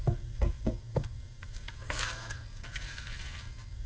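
Work noise at a block wall: a run of soft, low knocks, about three a second, then a rough rubbing scrape lasting over a second, then more knocks near the end.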